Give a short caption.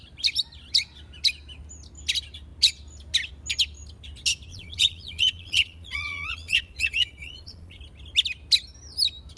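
Oriental magpie-robin calling and singing: many sharp chip notes mixed with short warbled and whistled phrases, coming in bursts with brief pauses between.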